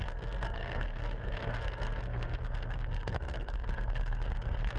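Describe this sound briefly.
Minibike engine running steadily under way on a dirt trail, heard from a camera mounted on the bike.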